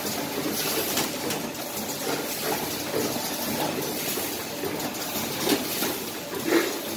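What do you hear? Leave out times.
A row of automatic double-station paper plate forming machines running together: a steady mechanical clatter of the forming presses cycling, with frequent short hisses and clicks.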